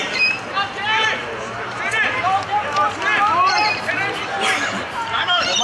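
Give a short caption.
Distant shouts and calls from players across an open football oval, too far off to make out words, coming in short bursts throughout.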